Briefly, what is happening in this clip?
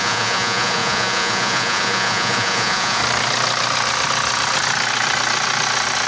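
Kia Sorento's 2.2-litre CRDi four-cylinder common-rail turbodiesel idling steadily, heard from the open engine bay.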